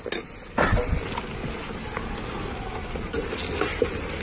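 High, steady insect trill, with scattered light clicks and a soft hiss that starts about a second in.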